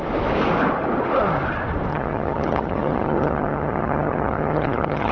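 Surf waves breaking and washing right around the microphone: a steady, loud rush of water.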